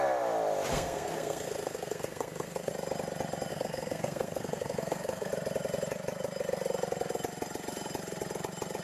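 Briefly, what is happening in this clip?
Two-stroke chainsaw revving up to a steady high pitch.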